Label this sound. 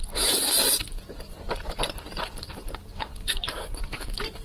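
noodle slurping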